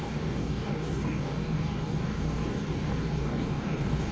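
MAN NG 313 articulated city bus's diesel engine running steadily, a low drone with even background noise, heard from inside the bus.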